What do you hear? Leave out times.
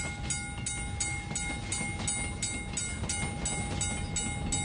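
Recorded sound of a running train.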